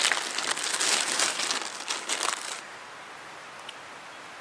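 Clear plastic bag crinkling as it is handled, in a dense crackly run for nearly three seconds, then stopping.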